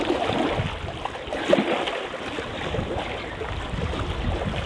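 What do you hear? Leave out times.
Small sea waves lapping and washing over the shoreline rocks, swelling louder a couple of times.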